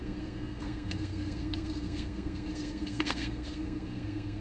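A steady low hum with a few faint, light clicks and taps scattered through it.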